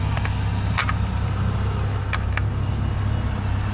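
Steady low rumble of a car's engine and road noise heard inside the cabin while driving. A single sharp click sounds about a second in, with two faint ticks later.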